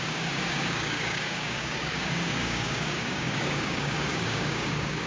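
Several racing karts' engines running on the track, a steady, continuous drone mixed with a dense noise.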